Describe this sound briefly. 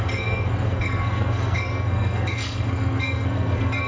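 Passenger train's diesel locomotive running with a loud, steady deep drone as the train creeps along below.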